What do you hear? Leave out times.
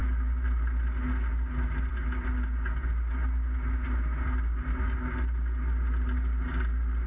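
Race car engine running hard, heard from inside the cabin at fairly steady revs with small rises and falls in pitch. Under it is a constant heavy low rumble, and short knocks from the car on the rough ice track.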